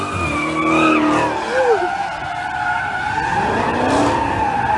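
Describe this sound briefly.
A car engine revving hard as the car accelerates.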